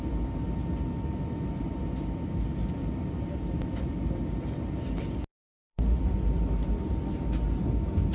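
Airbus A320 cabin noise while taxiing: a steady low rumble from the engines at idle and the gear rolling on the taxiway, with a faint steady whine. The sound cuts out completely for about half a second just past the middle.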